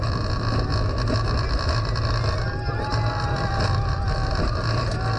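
Wind rushing over an onboard camera's microphone as a steel roller coaster train runs at speed, with the train's steady rumble on the track.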